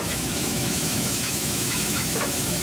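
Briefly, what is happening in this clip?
Noodles with egg and onion sizzling in a hot wok while a metal ladle stirs and tosses them, scraping and knocking against the pan now and then, over the steady roar of a gas wok burner.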